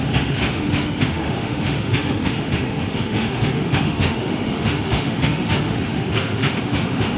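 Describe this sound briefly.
Loaded BOXN open freight wagons rolling past: a steady rumble of wheels on rail with the wheel sets clicking over the rail joints in a quick, even rhythm.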